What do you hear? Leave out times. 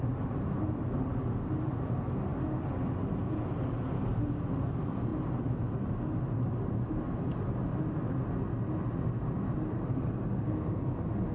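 Car interior noise while driving: a steady rumble of engine and tyres on the road, heard from inside the cabin.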